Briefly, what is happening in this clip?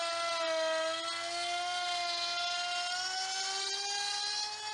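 Compact trim router running at speed as its bit cuts a groove along a wooden board's edge, its whine wavering and dipping in pitch as the load changes.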